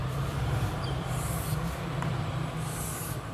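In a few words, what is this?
marker pen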